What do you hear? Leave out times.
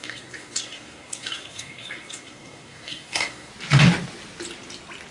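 Wet rabbit skins being lifted, wrung and pushed back down in a plastic bucket of soaking liquid: water dripping and trickling back into the bucket.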